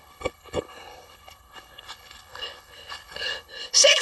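Nearly quiet: faint handling and rustling sounds, with a few faint murmured voices in the second half.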